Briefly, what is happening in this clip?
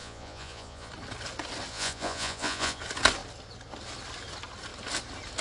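Machete chopping at the dry palm-leaf thatch of a roof's edge: irregular chops with the rustle of dry leaves.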